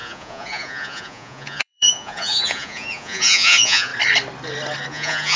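A flock of rainbow lorikeets chattering and squawking as they feed, a busy jumble of short, shrill calls, thickest about three and a half seconds in. The sound cuts out for a moment about one and a half seconds in.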